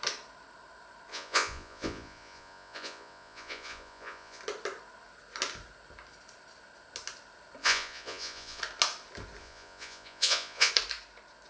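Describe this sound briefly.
Food-preparation handling noises: irregular clicks, taps and crinkles from opening a small foil-lidded packet with a knife on a wooden cutting board and emptying a container into a stainless steel bowl.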